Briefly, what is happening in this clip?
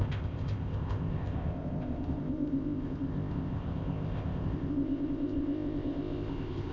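Lexus IS200's engine under hard driving on track.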